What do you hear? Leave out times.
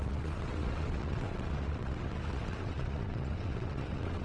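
Falcon 9 rocket's nine Merlin first-stage engines at full thrust during liftoff and climb-out.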